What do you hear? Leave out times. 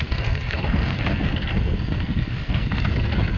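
Wind buffeting the camera's microphone as a mountain bike rolls over a rough dirt trail, a steady low rumble broken by occasional knocks and rattles from the bike.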